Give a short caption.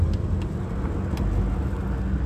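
Steady low motor hum.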